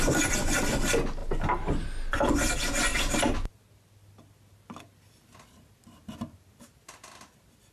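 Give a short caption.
Spokeshave cutting along a wooden chair spindle held in a shave horse.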